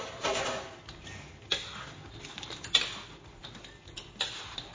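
Metal spoon stirring sauce-coated fried chicken wings in a wok, knocking and scraping against the pan with a few sharp clinks about every second and a half.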